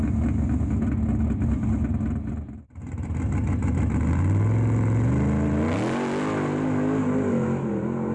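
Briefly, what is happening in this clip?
Mud race truck's engine in three clips: it revs up in a rising pitch and falls away.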